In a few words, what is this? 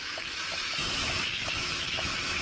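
wind noise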